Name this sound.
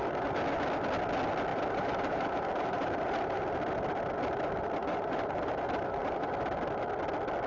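motorcycle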